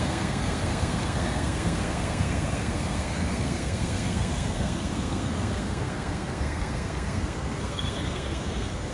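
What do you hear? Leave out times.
Steady rushing noise of fast-flowing floodwater pouring across a road.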